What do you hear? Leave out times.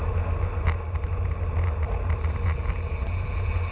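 Heavy wind rumble on the microphone of a road bike riding in a racing pack at about 25 mph, mixed with the hiss of tyres on the road. A few sharp clicks stand out now and then.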